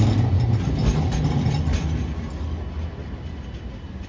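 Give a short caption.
Electric light rail tram passing close by and pulling away: a steady low rumble of its running gear and motors.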